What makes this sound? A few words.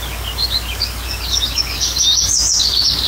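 bird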